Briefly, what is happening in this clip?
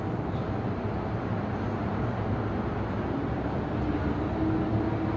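MTR Island Line M-Train heard from inside the car.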